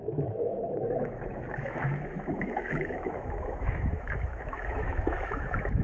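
Muffled underwater rush and bubbling of water churned up by swimmers plunging in from a cliff jump, picked up by a camera held underwater. Sharper splashing cuts in near the end.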